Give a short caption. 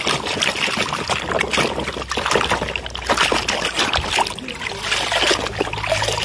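Hand swishing and scrubbing a plastic toy truck in a tub of foamy soapy water: irregular sloshing and splashing.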